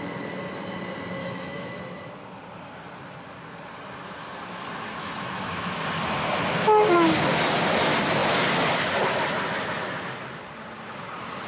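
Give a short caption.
A GWR Class 800 Intercity Express Train approaches and passes at speed, building to a loud rush of wheel and air noise.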